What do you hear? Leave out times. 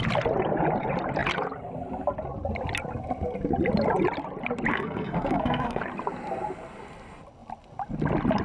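Scuba diver breathing through a regulator underwater.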